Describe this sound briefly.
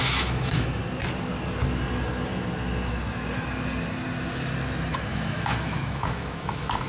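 Small hand tools and plastic parts of a Huawei S10 clicking, tapping and scraping as the phone is taken apart for a battery replacement.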